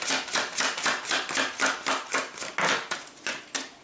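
A tarot deck being shuffled by hand, the cards snapping together in a quick even rhythm of about four a second. Near the end the rhythm breaks into a few separate snaps as cards are drawn and laid out on the table.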